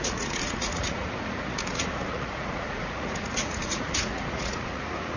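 A small knife cutting and scraping kernels off a fresh corn cob into a steel bowl: irregular crisp clicks and scrapes, a few a second at most, over a steady background noise.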